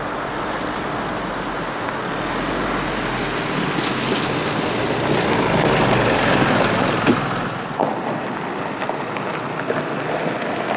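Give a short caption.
A Mitsubishi ASX SUV driving slowly off-road over dirt and a bed of logs.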